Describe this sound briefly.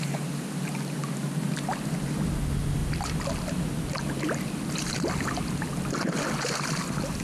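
Water lapping against a plastic fishing kayak's hull.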